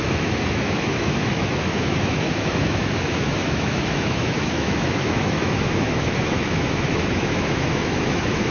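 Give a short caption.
Stream water rushing over rocks beneath a living root bridge, a steady, unbroken noise.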